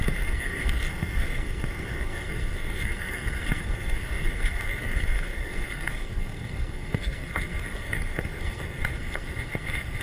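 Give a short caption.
Orbea Occam mountain bike rolling along a dry dirt singletrack: steady tyre and trail noise with frequent small knocks and rattles as the bike goes over bumps.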